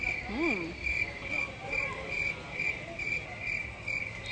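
Crickets chirping in an even rhythm, about two chirps a second, with a short rising-and-falling hum from a woman's voice about half a second in.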